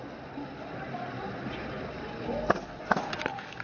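Outdoor background noise with a low rumble about two and a half seconds in and two sharp knocks shortly after, from a handheld camera being moved and handled.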